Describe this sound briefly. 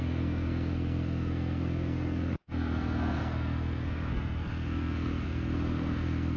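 Kawasaki KZ750 motorcycle engine running under way.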